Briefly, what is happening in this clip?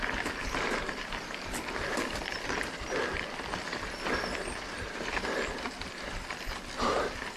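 Mountain bike being ridden along a dirt trail.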